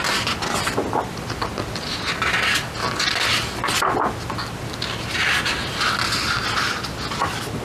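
Pages of a large hardcover photobook being turned by hand: paper swishing and rustling with light taps, and one sharper snap of a page a little under four seconds in.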